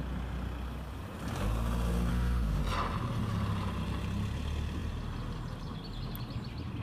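A motor vehicle's engine passing, swelling about one and a half seconds in and then fading, over a low steady rumble.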